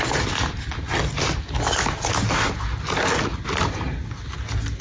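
Paper dollar bills and laminated binder pages rustling and crinkling as cash is handled and tucked into a ring-binder envelope, a run of short crisp rustles and light taps.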